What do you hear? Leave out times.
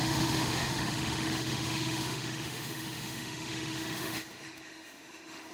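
Diesel freight locomotive sounding its horn for a grade crossing: a long blast, a short one.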